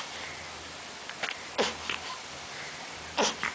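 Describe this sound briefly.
Baby making short breathy grunts and squeaks, four brief ones with quiet between, two of them falling in pitch.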